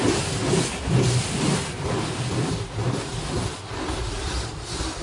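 Water jets of an automatic car wash machine spraying the car all round during the first rinse, which washes off dust. Heard from inside the cabin as a steady hiss of water on the body and glass over a low rumble.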